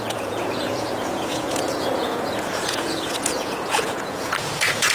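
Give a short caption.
Camera being handled with fingers rubbing close over the microphone.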